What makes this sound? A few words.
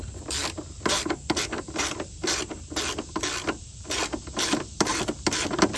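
ratchet wrench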